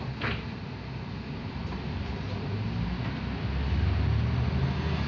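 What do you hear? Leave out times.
Mercedes-Benz OM447hLA inline-six turbo diesel of an O405NH city bus running under way, heard from inside the cabin.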